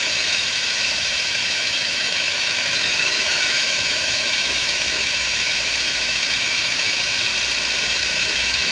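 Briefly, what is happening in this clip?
Steady hiss of wind and road noise on a motorcycle-mounted camera riding among a group of motorcycles, with faint engine sounds rising and falling underneath.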